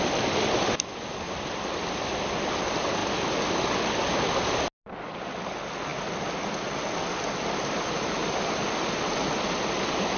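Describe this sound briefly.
Creek water rushing and splashing over rocks in a shallow riffle: a steady white-water rush.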